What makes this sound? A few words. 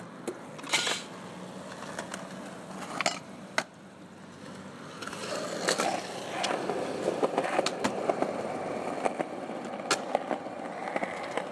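skateboard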